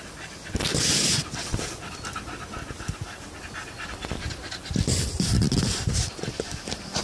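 A dog panting in short rapid breaths, in two spells: about half a second in, and again from about four and a half seconds in for a second or so.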